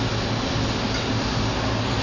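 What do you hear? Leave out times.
Steady mechanical din of a metal fabrication shop floor where robotic aluminum and steel welding cells are running.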